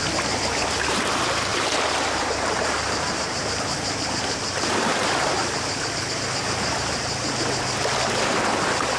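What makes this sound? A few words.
sea waves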